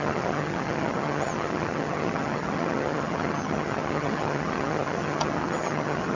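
Steady rushing outdoor noise with no break or change, and a few faint, short high chirps over it. A single faint click comes about five seconds in.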